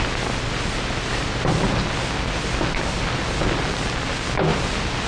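Light knocks and clicks of jars and equipment handled on a table, the loudest knock about four and a half seconds in, over the low steady hum and hiss of an old recording.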